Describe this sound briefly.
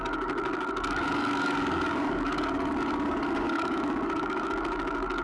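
Small 125 cc motorcycle engine idling steadily, heard close up from the bike itself.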